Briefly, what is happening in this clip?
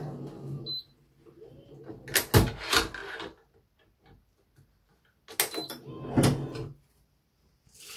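Badminton racket being strung by hand with Yonex BG80 string: clicks and knocks from the stringing machine's clamps and tensioner, mixed with rustling handling.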